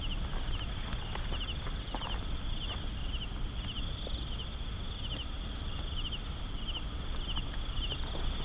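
Footsteps and light knocks of someone walking outdoors, over night insects chirping in short rapid trills that repeat about once a second above a steady high-pitched insect drone.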